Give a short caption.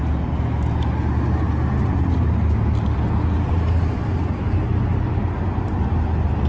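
Road traffic: a steady low rumble of cars.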